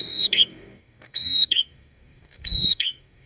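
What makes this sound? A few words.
songbird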